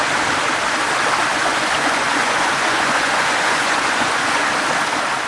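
Steady rush of falling water from a waterfall, easing off near the end.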